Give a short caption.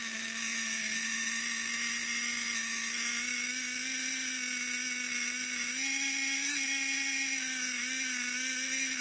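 A cordless drill spins over the Traxxas Nitro Rustler's small two-stroke nitro glow engine, with two short breaks.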